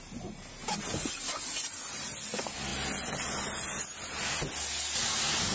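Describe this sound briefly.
A few clicks and knocks as someone climbs out of a patrol car.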